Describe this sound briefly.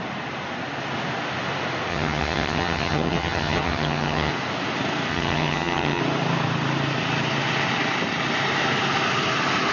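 KiHa 183 diesel multiple unit running past on the track.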